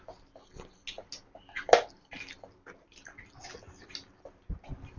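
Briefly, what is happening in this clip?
Close-up eating sounds: wet chewing and lip smacks, and fingers squishing rice and chicken curry on plates as two people eat by hand. Irregular short clicks and smacks.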